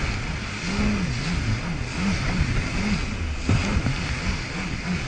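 Rescue jet ski's engine running through choppy surf, its pitch rising and falling about twice a second as the throttle and the hull work over the waves, under a wash of spray, water and wind on the microphone. One brief knock a little after three and a half seconds in.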